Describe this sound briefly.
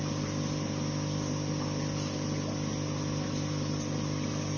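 Aquarium pump running with a steady hum of several low tones, over a soft wash of moving water with faint small ticks.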